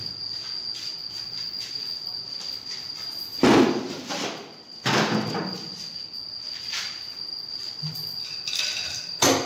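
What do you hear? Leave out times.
Several knocks and thumps from laminated wooden cabinet boxes of a small counter being handled and shifted on a bare floor.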